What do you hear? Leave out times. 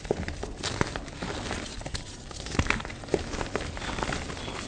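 Reformed gym chalk crumbled and squeezed to powder by hand: dry, irregular crunching and crackling with many small sharp cracks, easing off briefly now and then.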